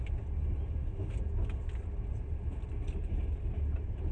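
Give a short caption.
Passenger train running, heard from inside the carriage: a steady low rumble of wheels on rails.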